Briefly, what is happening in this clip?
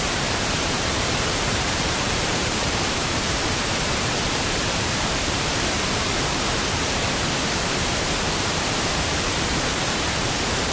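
Loud, steady static hiss, like white noise, with no change in level or pitch.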